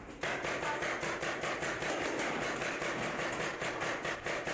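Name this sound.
paintball marker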